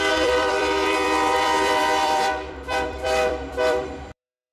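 Union Pacific diesel locomotive's air horn sounding for a grade crossing: one long blast, then two shorter ones, over a low engine rumble. The sound cuts off suddenly near the end.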